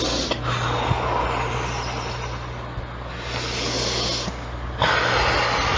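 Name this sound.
breathing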